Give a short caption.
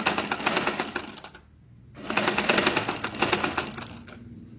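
Black straight-stitch sewing machine running in three short bursts of rapid stitching through a fabric cuff.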